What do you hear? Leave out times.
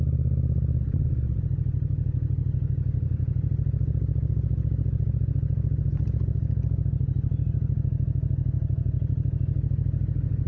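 Yamaha MT-07's parallel-twin engine at low revs, settling after a drop in revs into a steady idle that holds for most of the time.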